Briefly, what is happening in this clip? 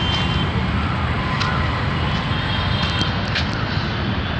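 Outdoor background noise: a steady low rumble, with a few short faint high chirps scattered through and a couple of sharp clicks.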